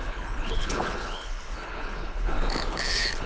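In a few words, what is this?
bird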